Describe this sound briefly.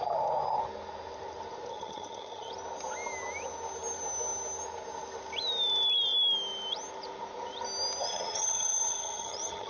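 False killer whales whistling underwater: a string of short whistles that glide up and down in pitch.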